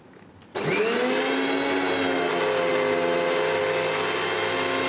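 Preethi Crown mixer grinder starting about a second in, its motor whine rising quickly and then running steadily as it grinds garlic cloves into egg white and lemon juice in its stainless steel jar.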